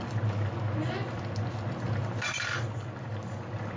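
A wooden spatula stirring and scraping in a frying pan of vegetables simmering in coconut milk, with one short, sharp clatter of kitchenware about two and a half seconds in, over a steady low hum.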